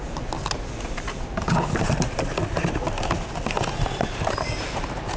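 Paper and cardboard packaging being handled: irregular rustling with many short clicks and knocks as a boxed set of Christmas baubles is taken from a shelf.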